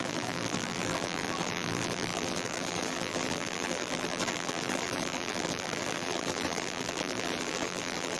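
Heavy tropical downpour pouring onto a flooded street: a loud, steady hiss of rain and water that does not let up.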